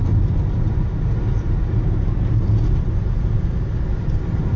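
A car driving along at steady speed, heard from inside the cabin: a constant low rumble of engine and tyres on the road.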